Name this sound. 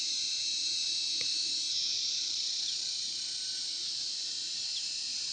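insects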